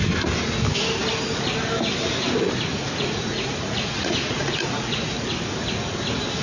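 Outdoor ambience with a short high chirp repeating steadily about three times a second, and a couple of sharp clicks around the middle.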